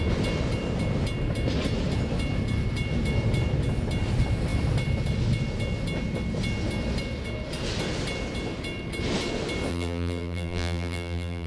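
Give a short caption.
Double-stack intermodal freight cars rolling past at close range: a continuous rumble of steel wheels on the rails with clickety-clack over the rail joints. A thin steady high tone runs through it.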